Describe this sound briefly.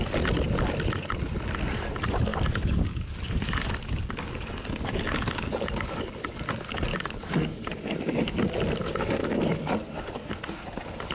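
Mountain bike running down a rough dirt trail: wind buffeting the microphone, with the bike's chain and frame rattling and knocking over bumps.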